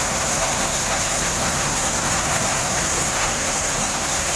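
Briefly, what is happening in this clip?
Corn sheller driven by a small single-cylinder diesel engine, running steadily under load as cobs are threshed, with a continuous rushing rattle of shelled kernels pouring from the chute.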